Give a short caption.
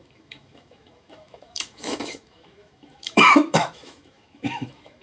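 A man coughing several times mid-meal, his mouth full of spicy duck curry.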